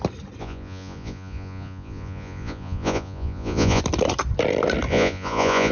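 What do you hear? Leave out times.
Water splashing and sloshing as toy cars go into water, with scattered small clicks and knocks.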